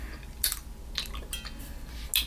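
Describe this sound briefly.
A few sharp, separate clicks, three louder ones spread out.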